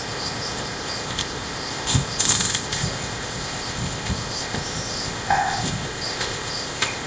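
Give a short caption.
A plastic zip tie is ratcheted tight around a wooden perch in a glass terrarium.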